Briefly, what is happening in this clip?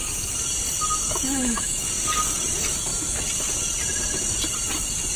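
Steady night chorus of crickets and other insects, a continuous high-pitched buzz, with a few faint clicks and knocks.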